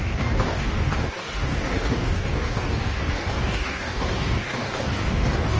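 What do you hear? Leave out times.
A train running past on the track: a loud, steady rumble of wheels rolling on the rails.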